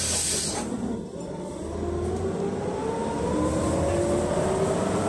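PAZ-32054 bus with its ZMZ-5234 V8 engine, heard from inside the cabin: a loud hiss lasts about a second, then the bus pulls away with a rising whine climbing steadily in pitch over the engine rumble as it accelerates.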